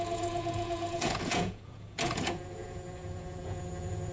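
Two pairs of sharp mechanical clicks from hi-fi component controls being pressed, about a second apart. The sound drops out briefly between the pairs, over a steady hum of held tones that returns quieter afterwards.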